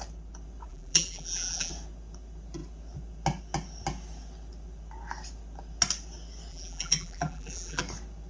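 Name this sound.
spoon and bowl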